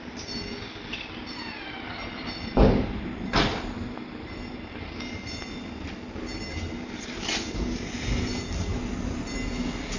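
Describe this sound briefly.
Electric tram approaching at low speed and drawing in alongside the platform, its running noise on the rails and its motor hum growing steadily louder as it comes close.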